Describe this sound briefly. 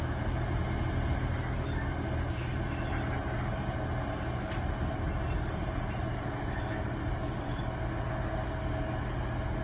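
Class 66 diesel locomotive's two-stroke V12 engine running steadily as it hauls a train of loaded hopper wagons away, its sound slowly fading. A few faint sharp clicks come now and then.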